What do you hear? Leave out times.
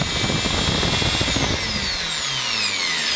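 Angle grinder with a weld-repaired armature and new gearbox gears and bearings, run with no disc on: the motor's whine rises as it spins up.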